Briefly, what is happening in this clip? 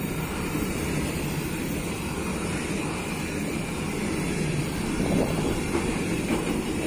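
Container freight train's flat wagons rolling past on the rails: a steady rumble of wheels on track.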